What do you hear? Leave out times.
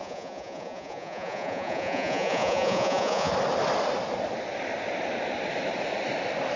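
Small waves breaking and washing up a sandy beach.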